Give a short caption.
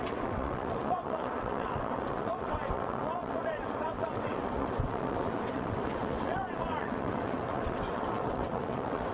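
Strong storm wind rushing over the microphone, a loud, steady noise.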